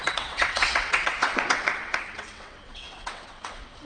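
A small group of spectators clapping for about two seconds, applause for the point that wins the game at table tennis, with a few sharp clicks at the start.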